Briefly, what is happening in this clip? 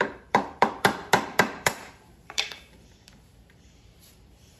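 A screwdriver prying and knocking at a lawnmower's plastic rear wheel hub as the wheel is taken off.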